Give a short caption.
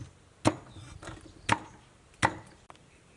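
Knife chopping ears of corn into pieces on a chopping block.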